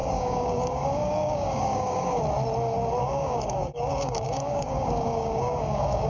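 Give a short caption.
Polaris RZR 800 side-by-side's twin-cylinder four-stroke engine running under way on a dirt trail, its pitch rising and falling as the throttle changes.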